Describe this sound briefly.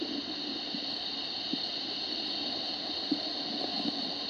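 Steady background hiss with no distinct event.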